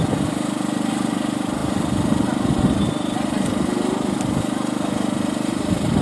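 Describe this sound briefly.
A small engine running steadily at an even hum, with wind buffeting the microphone now and then.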